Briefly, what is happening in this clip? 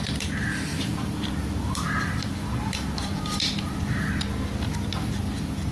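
Light, irregular clicks and taps as a plastic toy train locomotive is handled and turned over in the hands, over a steady low hum.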